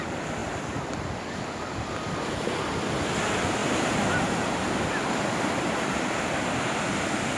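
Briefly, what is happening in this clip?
Sea surf breaking and washing up a sandy beach, a steady rushing wash.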